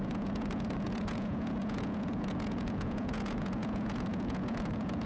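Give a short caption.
Steady wind and road rumble picked up by a bike-mounted action camera as a road bike rolls along at speed.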